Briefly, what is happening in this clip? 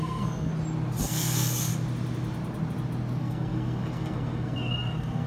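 Stopped Sydney Trains electric train at the platform, its equipment giving a steady low hum.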